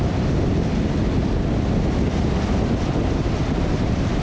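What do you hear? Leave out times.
Steady road noise of a moving car: tyre rumble mixed with wind noise on the microphone, holding an even level throughout.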